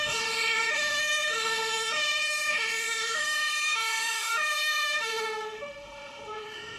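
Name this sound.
siren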